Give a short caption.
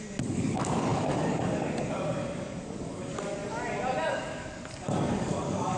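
Softballs thrown as short hops, bouncing on a hardwood gym floor and smacking into leather gloves.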